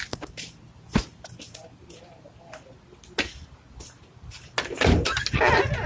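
A single sharp clack about half a second in, a lighter knock a couple of seconds later, then a burst of rubbing and bumping from the phone being handled and moved about.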